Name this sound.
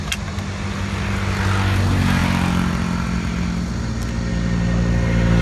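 vehicle engine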